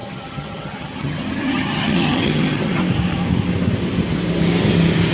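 A motor vehicle engine running nearby, growing steadily louder from about a second in, as if it approaches and passes.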